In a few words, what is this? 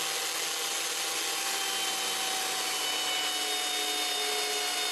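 band saw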